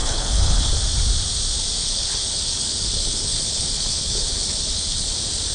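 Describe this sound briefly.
Outdoor wetland ambience: a steady high-pitched insect chorus over a low wind rumble on the microphone.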